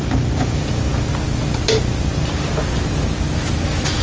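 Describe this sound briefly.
Handling clicks at a transistor test setup.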